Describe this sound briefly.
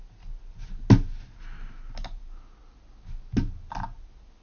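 Computer mouse clicking: about nine separate sharp clicks at irregular spacing.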